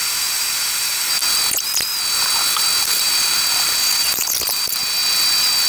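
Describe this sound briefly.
Glowforge laser engraver running while it engraves: steady fan noise with a high whine, and the head's motors making short sharp zips and clicks a few times as it moves.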